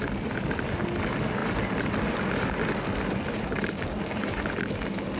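Loud, steady rushing and buffeting of wind on the camera microphone.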